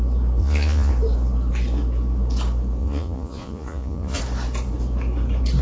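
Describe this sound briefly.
A person eating close to the microphone: chewing peppers and biting into a cheesesteak sandwich, with scattered wet mouth clicks and smacks. A steady low hum runs underneath.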